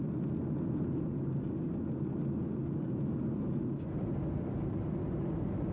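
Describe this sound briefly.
Steady roar inside the cabin of a Boeing 737-800 in flight: engine and airflow noise, heaviest in the low range and unchanging throughout.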